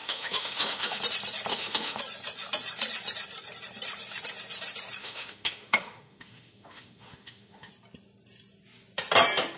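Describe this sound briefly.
Fork beating eggs in a small bowl, rapid clinking of metal against the bowl in spurts.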